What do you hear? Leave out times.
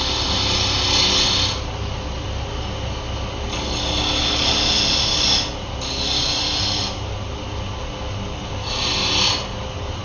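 Wood lathe running while a small chisel cuts into the spinning wooden mallet head.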